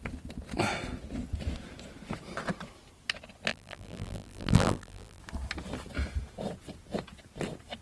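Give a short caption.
Hand-work noise: irregular small clicks, taps and scrapes of parts and tools being handled.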